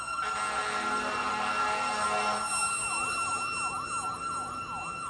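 Fire engine siren wailing in a fast yelp, rising and falling about three times a second over a steady high tone, with a louder, fuller horn-like blast from about half a second to two and a half seconds in.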